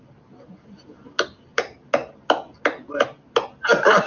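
Steady rhythmic hand claps, about three a second, starting about one and a half seconds in, just after the harmonica blues stops.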